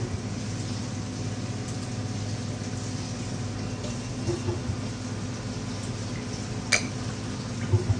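Reef aquarium's water circulation running: a steady low hum with water trickling and bubbling. A few soft knocks and one sharp click about six and a half seconds in.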